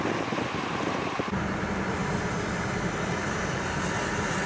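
Steady, loud outdoor noise with a low engine hum, as from a vehicle running close by; it starts suddenly just after the start.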